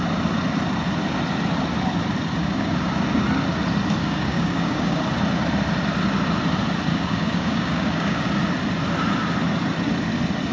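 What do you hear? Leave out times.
Car engine idling with a steady low hum.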